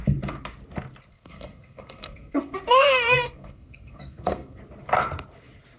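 Young black kitten meowing once, a short wavering meow about two and a half seconds in. Soft knocks and rustling come before and after it, with two sharper knocks toward the end.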